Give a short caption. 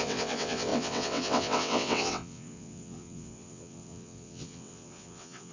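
Hand saw cutting through a piece of timber, in several runs of rapid back-and-forth strokes separated by short pauses.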